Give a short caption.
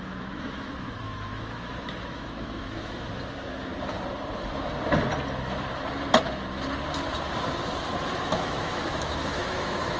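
Land Rover engine running under load and revving as the vehicle drives through a muddy pond, with water splashing.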